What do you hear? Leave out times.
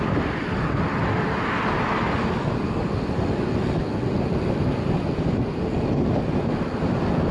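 Wind buffeting the microphone over a steady hiss of road traffic.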